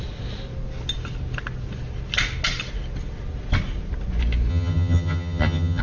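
Scattered sharp metal clicks and taps of a screwdriver and hands working the flywheel loose from a chainsaw's crankshaft, a low rumble in the middle.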